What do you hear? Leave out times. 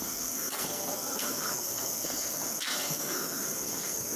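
Steady, high-pitched insect chorus.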